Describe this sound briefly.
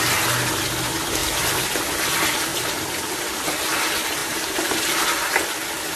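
Chicken pieces in a thin masala gravy simmering and sizzling in a nonstick pan while a spatula stirs through them: a steady wet cooking noise.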